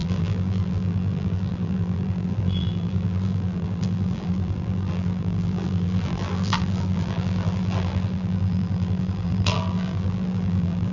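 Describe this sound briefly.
A steady low hum throughout.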